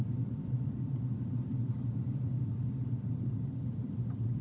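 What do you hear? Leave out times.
Steady low rumble of an Airbus A330-200 airliner in flight, engine and airflow noise heard from inside the passenger cabin.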